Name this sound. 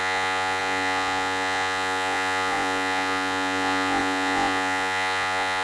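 milling machine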